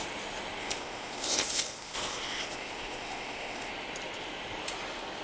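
Soldering resistors onto a circuit board: a few light metallic clicks as the soldering iron tip and solder touch the resistor leads, and a short hiss about one and a half seconds in as the flux burns. Under it runs the steady whoosh of a small fume fan.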